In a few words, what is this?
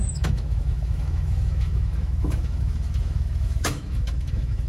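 SUV engine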